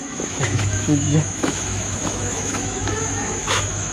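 A steady high-pitched insect buzz, likely cicadas or crickets, with a faint low hum through the middle and a brief murmur of voices about a second in.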